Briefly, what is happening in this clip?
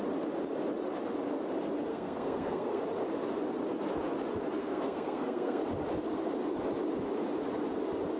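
Passenger train of the State Railway of Thailand running, heard from inside a carriage with open windows: a steady, even noise of the moving train.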